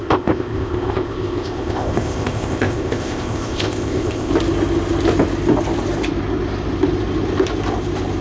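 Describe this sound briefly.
Steady drone of a wash-bay pressure pump feeding a foam brush as it scrubs a van's panels.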